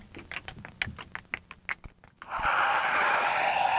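Quick footsteps, about six a second, growing fainter as someone hurries away. A bit past halfway a steady hiss with a faint held tone sets in.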